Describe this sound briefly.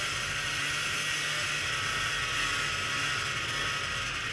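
Snowmobile under way on a snow trail: its engine and track running steadily, with a mechanical clatter.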